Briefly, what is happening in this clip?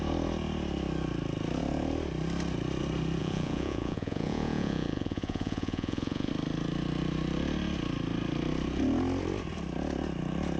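KTM 250 SX-F's single-cylinder four-stroke engine running hard as the dirt bike is ridden over a rough trail, its pitch rising and falling again and again as the throttle is opened and closed.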